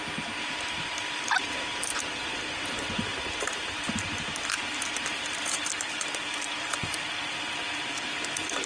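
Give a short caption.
Irregular light clicks and taps as a handheld CCTV camera tester's plastic case is closed up and its blue corner bumpers are pressed back on, over a faint steady hiss.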